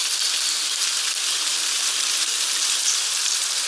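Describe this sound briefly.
Ants swarming over a pine-needle mound, heard close: a steady, dense, fine crackling rustle of countless tiny clicks, much like light rain.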